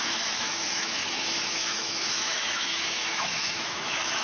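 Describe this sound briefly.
CO2 laser cutting machine at work cutting fabric: a steady, loud hiss of blowing air, with short low hums coming and going as the cutting head moves.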